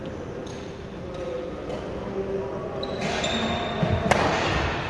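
Badminton rally: rackets striking a shuttlecock, with players' footwork on the court floor. The sharpest hit comes about four seconds in.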